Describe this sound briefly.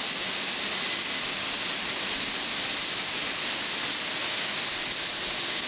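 WashTec SoftCare 2 Pro rollover car wash running: a loud, steady rushing noise that does not let up.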